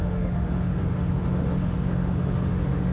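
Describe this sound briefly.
A 1996 Ford F350's 7.3 Powerstroke turbo-diesel V8 pulling the truck down the road, heard from inside the cab: a steady, loud engine drone over constant road noise.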